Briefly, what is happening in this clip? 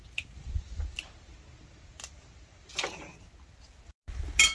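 Fresh greens being picked by hand over a steel bowl: scattered light clicks and soft rustling.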